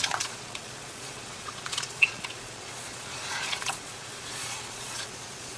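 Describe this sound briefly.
Spoon stirring a thick cheese sauce in an enamelled pot: soft squishy stirring, with scattered light clicks and scrapes of the spoon against the pot.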